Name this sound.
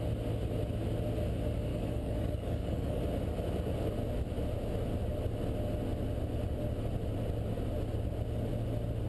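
light aircraft engine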